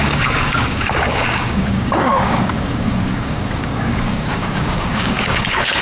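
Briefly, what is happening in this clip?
A hooked catfish splashing and thrashing at the water's surface in irregular bursts as it is reeled in.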